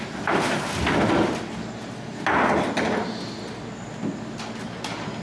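Bumps and knocks on a wooden stage set as two actors tumble onto a daybed, with a sharper, louder bang about two seconds in.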